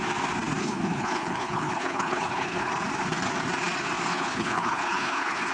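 Steady, even roar of a Boeing 767 airliner's jet engines heard from afar as the plane slides along the runway on its belly after a wheels-up landing.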